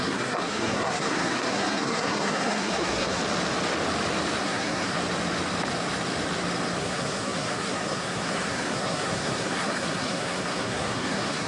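Steady mechanical drone with an even low hum running under it, and a couple of faint clicks.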